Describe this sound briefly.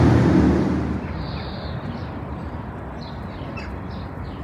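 Outdoor ambience: a low engine rumble grows louder.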